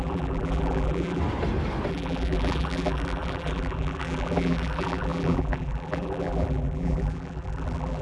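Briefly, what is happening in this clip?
Freight train rolling past, a steady heavy rumble with the clickety-clack of wagon wheels over the rail joints.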